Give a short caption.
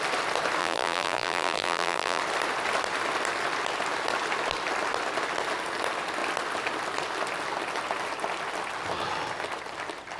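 A congregation applauding.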